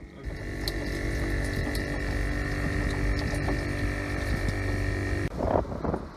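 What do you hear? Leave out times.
Steady mechanical hum with a whine from machinery in a sailboat's engine compartment by the propeller shaft.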